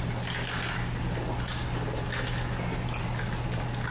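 Soda sipped through a straw from a fountain cup: a few short sucking and swallowing sounds, over a steady low hum.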